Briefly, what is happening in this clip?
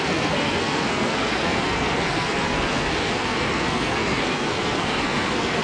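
Heavy rain pouring steadily over city rooftops: a loud, even hiss that keeps up without a break.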